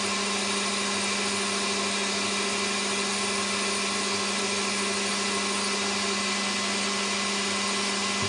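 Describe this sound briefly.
Metal lathe running steadily, a constant motor and gear whine as a small part turns in the collet.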